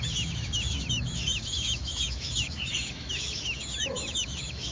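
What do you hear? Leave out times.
Continuous, rapid high-pitched chirping of young birds, many short descending peeps overlapping, over a low rumble.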